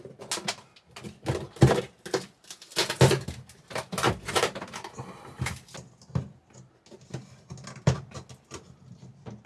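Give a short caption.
Hands tearing and pulling wet ceiling paneling and pink fiberglass insulation out of an RV roof opening: a long run of irregular crackles, snaps and scrapes.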